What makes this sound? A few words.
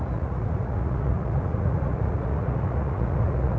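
jet airliner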